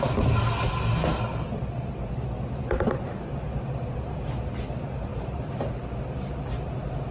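Handling and clothing rustle close to the microphone, then a single sharp knock about two and a half seconds in, over a steady low hum.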